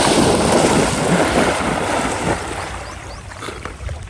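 A Labrador retriever plunging and splashing into lake water, then swimming off; the splashing is loudest at the start and fades over a few seconds.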